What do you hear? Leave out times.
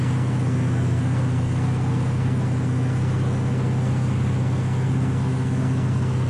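Supercharged 1,700 hp burnout-car engine, heard from inside the cabin while driving. It runs steadily at low revs.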